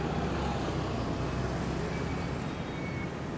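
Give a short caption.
Road traffic.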